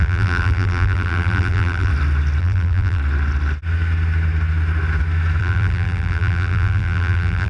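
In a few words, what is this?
snowmobile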